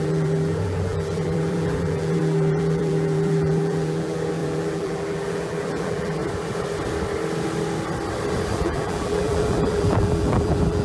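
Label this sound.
outboard motor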